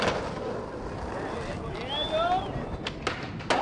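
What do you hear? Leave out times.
Skateboard tricks on a concrete ledge.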